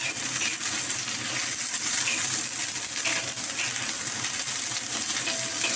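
Napa cabbage and carrot sizzling in a hot wok as they are stir-fried, with a metal spatula scraping and clinking against the wok in short, irregular strokes.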